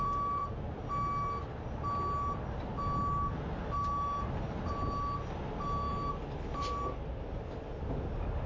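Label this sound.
tow truck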